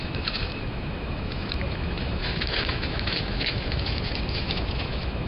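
Crested porcupine walking through dry leaf litter right beside a trail camera: a run of short rustles and crackles for a couple of seconds, over the camera microphone's steady hiss.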